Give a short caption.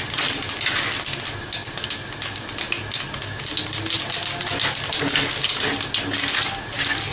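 Chana dal and urad dal frying in hot oil with mustard seeds in a nonstick kadai: a steady sizzle thick with small crackling pops, as the dals fry toward crisp and reddish. A plastic spatula stirs through them now and then.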